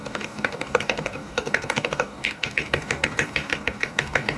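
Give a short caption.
Typing on a Royal Kludge RK68 mechanical keyboard fitted with lubed Gateron Brown tactile switches and lubed Lumia stabilizers. The keystrokes come as separate sharp clicks.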